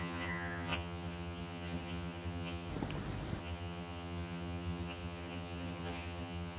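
Wood fire crackling in a stainless-steel portable wood-burning camp stove: scattered sharp pops and clicks at irregular intervals, the loudest about half a second in.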